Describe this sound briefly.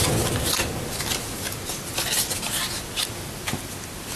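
Paper trivia cards being handled and slid off a stack by hand: soft rustling with a few sharp card snaps.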